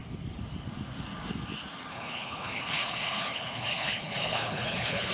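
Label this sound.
turboprop aircraft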